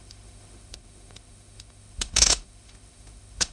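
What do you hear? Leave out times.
Crisp clicks and snaps from a small latticework model of the Eiffel Tower being handled.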